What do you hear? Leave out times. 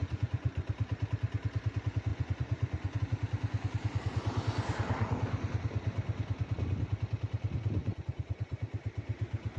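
A motor vehicle's engine running steadily with a fast, even low pulse.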